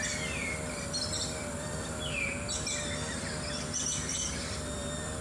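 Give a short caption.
Small birds chirping in quick, short, falling notes over a steady high insect buzz.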